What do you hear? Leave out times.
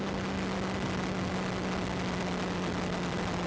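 An engine running with a humming tone over a steady rushing noise.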